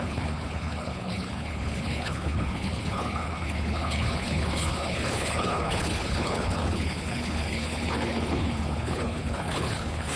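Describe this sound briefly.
Tracked demolition excavator's diesel engine running steadily as its attachment pulls at a concrete building.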